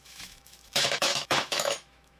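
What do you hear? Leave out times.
Stainless steel forks in plastic sleeves being set down one after another on a wooden tabletop: sharp metallic clinks and taps in four quick clusters.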